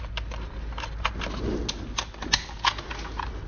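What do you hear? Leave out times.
A cordless power tool spins a bolt through a long socket extension.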